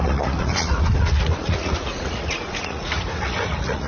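Dog panting close by, with a brief low rumble about a second in.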